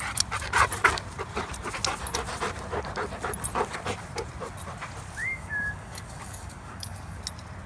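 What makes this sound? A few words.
dog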